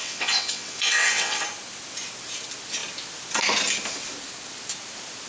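Steel pieces and angle iron clinking and clattering against the bed of a fly press as the work is set up: a few light clinks, a louder metallic clatter about half a second in, and another sharp knock about three and a half seconds in.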